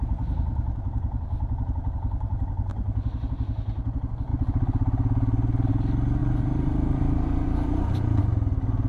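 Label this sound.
motorcycle engine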